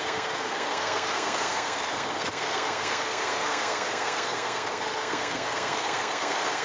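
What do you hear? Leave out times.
Steady wind and sea noise aboard a fishing boat, with a faint constant hum underneath.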